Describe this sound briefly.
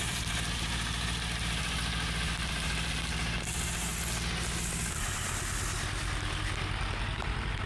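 Diesel farm tractor engine running steadily under load as it pulls a loaded trolley through soft mud.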